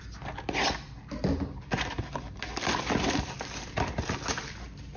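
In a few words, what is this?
plastic wrap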